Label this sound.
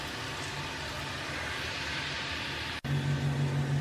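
deep frying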